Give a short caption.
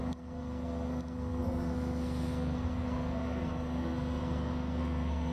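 Trolleybus riding, heard from inside the passenger cabin: a steady electric hum with two constant tones over road and tyre noise.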